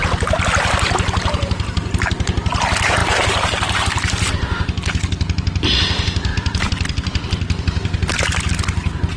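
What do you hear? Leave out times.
Hands splashing and sloshing in shallow muddy water while feeling for pearl spot fish, with irregular splashes throughout. A steady low drone runs underneath.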